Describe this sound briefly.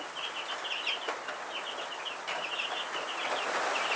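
Broiler (meat-bird) chicks peeping constantly in short high chirps, over a steady hiss of rain.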